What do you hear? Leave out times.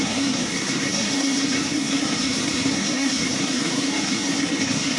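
CNC router spindle running at 18,000 rpm, a steady pitched hum over noise, as its 90-degree V-bit engraves softwood pallet boards.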